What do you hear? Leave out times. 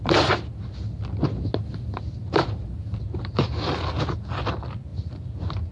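Hands crushing and crumbling dry, crispy powder blocks in a plastic basin: irregular soft crunches and crackles at an uneven pace, a handful of them louder, over a faint steady low hum.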